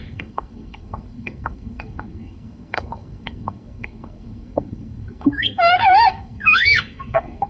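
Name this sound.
parakeet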